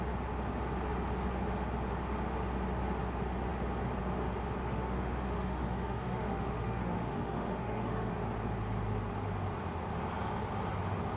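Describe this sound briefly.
Cessna 150's engine running steadily on final approach.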